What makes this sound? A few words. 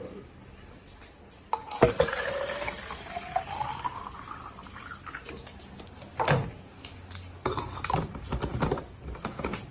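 pouring water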